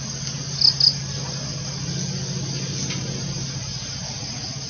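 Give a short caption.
Insects trilling in a steady high drone.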